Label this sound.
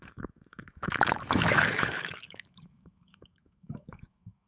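water splashing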